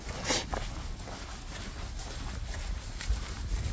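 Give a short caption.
Scattered light footsteps, small clicks and rustling from a person walking a small dog on grass and pavement.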